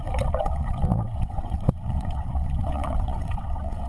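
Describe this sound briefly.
Muffled underwater sound through an action camera's waterproof housing: a steady low rushing of moving water.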